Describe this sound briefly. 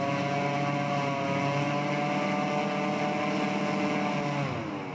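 Airboat engine and propeller idling.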